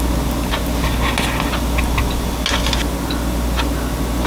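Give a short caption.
Light clinks and taps of metal tongs against a stainless steel divided tray as food is served onto it and the tray is handled and set down. The clicks come at irregular moments.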